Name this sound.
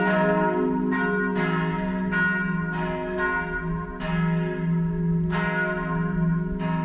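church bell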